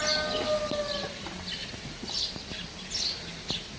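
A faint rooster crow: one long, level call that ends about a second in. After it, a few faint high bird chirps over a quiet outdoor background.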